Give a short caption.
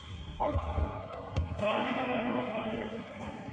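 Badminton doubles play: sharp racket strikes on the shuttlecock and footfalls on the court mat, with players' voices at several points.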